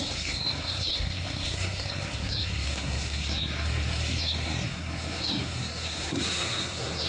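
Small birds chirping again and again over a steady low hum, while a cow is hand-milked into a metal pail. A brief steady low tone sounds at the very start.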